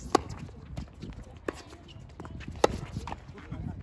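Tennis rackets striking the ball in a doubles rally: three sharp, ringing hits about a second and a quarter apart, the third the loudest, with players' footsteps on the hard court between shots.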